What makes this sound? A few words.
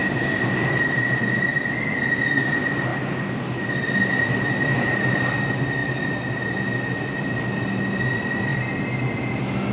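subway train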